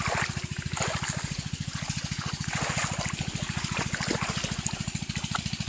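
Shallow water splashing and dripping a few times in short bursts as a boy's hands and fish move in it. Underneath is a small engine running steadily with a fast low throb of about fifteen pulses a second.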